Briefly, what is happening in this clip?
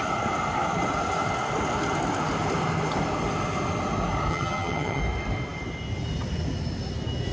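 Electric trams on street track.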